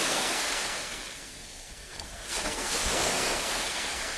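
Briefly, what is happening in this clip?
Small sea waves washing onto a sandy shore.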